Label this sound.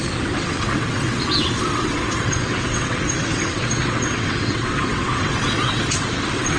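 outdoor ambience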